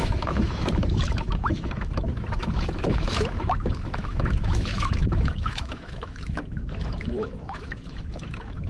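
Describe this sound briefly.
Water lapping and slapping against a fishing kayak's hull.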